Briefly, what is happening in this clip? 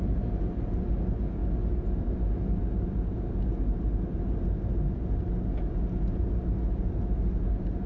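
Inside a moving car: steady low road and engine rumble with tyre noise.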